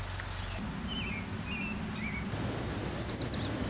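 A songbird gives a few short chirps, then a quick run of downward-sweeping high notes, over a steady low rumble of outdoor ambience.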